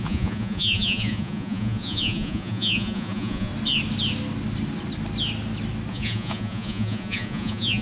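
Birds calling repeatedly: short, harsh, downward-sliding calls, often in quick pairs, about once a second, over a steady low hum.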